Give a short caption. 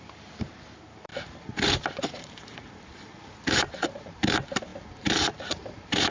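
Irregular scraping and clicking of things being handled, in clusters of sharp sounds with quiet pauses between.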